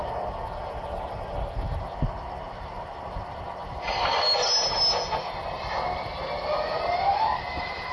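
MTH O-gauge New York subway model train's onboard sound system playing back under DCS control: a loud burst with a high squeal about four seconds in, then a rising electric-motor whine that levels off into a steady tone near the end.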